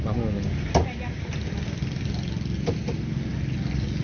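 A steady low engine rumble. A brief voice comes in at the start, and two sharp knocks sound, a loud one about a second in and a weaker one near three seconds.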